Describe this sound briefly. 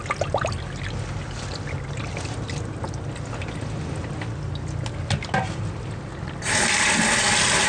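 Hands swishing and splashing soaked split wheat in a bowl of water in a stainless steel sink.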